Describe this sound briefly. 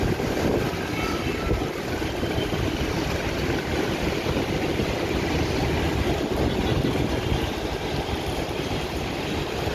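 Steady, uneven rumble of wind across the microphone mixed with the hum of distant city traffic far below.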